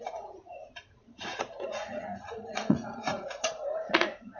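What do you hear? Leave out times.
A screwdriver working the screws out of a Cinni table fan's metal base plate: irregular sharp metallic clicks and short scrapes of tool on metal.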